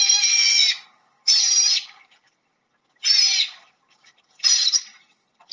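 Otter giving a series of high-pitched calls, five in a row about a second apart, the first the longest.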